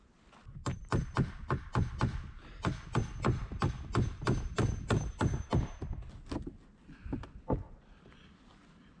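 Hammer driving 3-inch common nails through rough-sawn wooden planks, a quick run of sharp blows at about three a second for some six seconds, then one last single blow.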